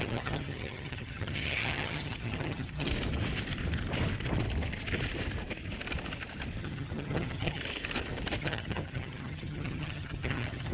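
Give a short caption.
Wind buffeting the microphone over the steady rumble and rattle of a mountain bike riding dirt singletrack, with stretches of louder hiss from the tyres on the trail surface.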